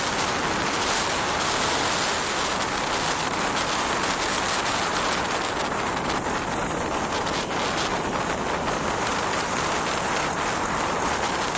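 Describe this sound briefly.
Loud, steady wind rush on the microphone of a moving motorbike, with the bike's running engine and road noise underneath.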